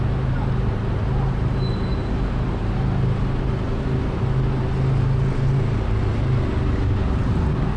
Antwerpen, Belgium - Late afternoon traffic
Traffic on the Frankrijklei; everyone heading home after work.